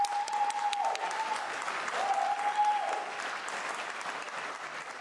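An audience applauding after a live performance, the clapping fading out near the end. Twice, someone in the crowd lets out a long, steady high call over the clapping.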